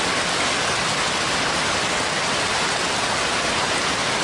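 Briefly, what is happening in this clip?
Steady, even rain.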